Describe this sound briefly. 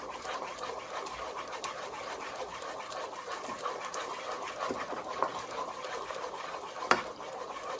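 Crêpe batter being whisked by hand in a pot: a steady, rhythmic swishing with light ticks of the whisk against the pot, and a few louder clicks.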